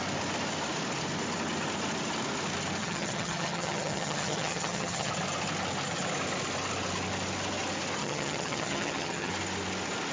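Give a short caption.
Kubota DC70 combine harvester running steadily while cutting and threshing rice: a loud, even drone of its diesel engine and threshing machinery, with a constant low hum.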